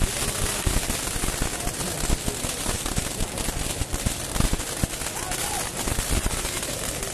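Firecrackers going off in a dense, irregular run of rapid cracks and pops, over the steady hiss of handheld fountain fireworks spraying sparks.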